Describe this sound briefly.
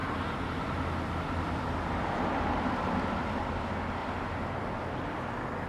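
Busy city road traffic.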